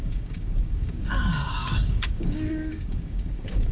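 Low engine and road rumble inside a moving Hyundai i20, with keys clinking irregularly throughout. A brief higher tone sounds about one and a half seconds in.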